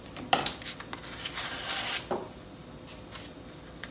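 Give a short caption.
Hands rubbing and sliding sheets of paper and cardstock on a cutting mat, pressing a freshly glued scrapbook page flat onto kraft cardstock. Soft scattered rubbing strokes.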